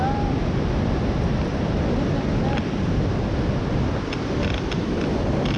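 Steady rushing roar of a waterfall's water pouring over rocks, with a few light handling clicks near the end.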